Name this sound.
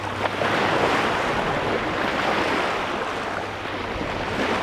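waves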